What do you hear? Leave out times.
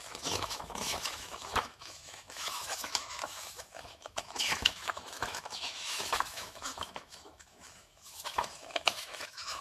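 Paper rustling and flapping as the thick glossy pages of a photobook are turned and handled.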